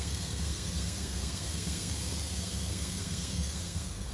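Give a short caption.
Pork barbecue skewers sizzling on a wire grill over a portable gas burner, a steady hiss with a few sharp ticks, over a constant low rumble.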